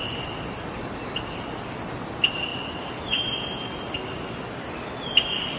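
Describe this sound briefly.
A steady, high-pitched chorus of crickets or similar insects.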